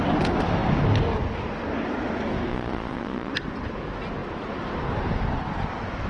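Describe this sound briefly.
Wind noise on the microphone of a camera on a moving bicycle, with road traffic passing alongside and a few brief clicks.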